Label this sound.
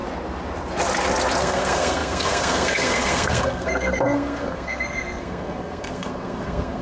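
tap water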